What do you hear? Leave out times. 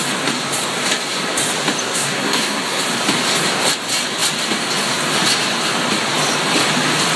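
Tinplate can production line running: a steady, loud mechanical din from the conveyors.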